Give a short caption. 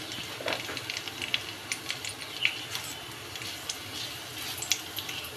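Cumin seeds and bay leaves sizzling in hot mustard oil in a kadhai, crackling with scattered pops as the tadka fries.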